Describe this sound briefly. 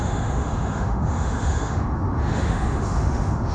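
Steady, even outdoor background noise, mostly a low rumble, with no distinct events.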